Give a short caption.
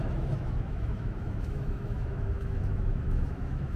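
Downtown street ambience: a steady low rumble of road traffic.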